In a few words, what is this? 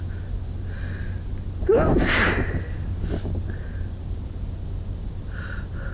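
sneeze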